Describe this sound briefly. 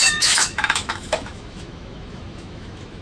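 Cordless drill with a hole saw boring through PVC pipe.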